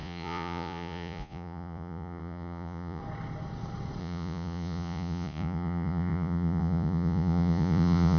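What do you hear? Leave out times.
Diesel-hauled container freight train passing fast: the locomotive's engine rumble grows louder as it nears.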